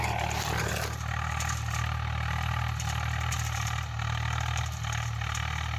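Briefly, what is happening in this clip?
Swaraj 742 FE tractor's three-cylinder diesel engine running steadily under load while it pulls a tined implement through ploughed soil.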